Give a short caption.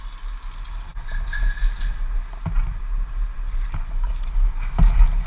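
Wind buffeting a helmet-mounted camera's microphone high in a tree, a gusting low rumble. A few sharp knocks and rustles of branches and foliage come through.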